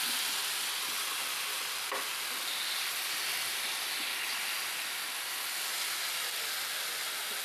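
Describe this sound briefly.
Paneer cubes glazed with honey teriyaki sauce sizzling steadily on a hot black grill pan over a full flame, with a spatula scraping as the pieces are turned.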